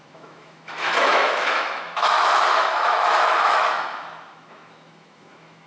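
A heavy wooden door being opened by its lever handle and swinging on its hinges: two rushing, noisy sounds, the second louder and longer, fading away by about four and a half seconds in.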